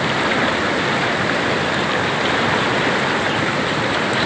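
Fast-flowing muddy floodwater rushing, a steady, even noise.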